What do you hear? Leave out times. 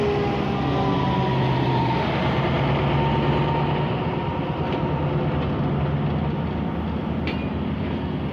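Long-distance diesel passenger train pulling slowly away. The locomotive's engine hum and whine fade as it passes.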